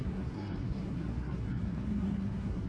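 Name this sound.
airplane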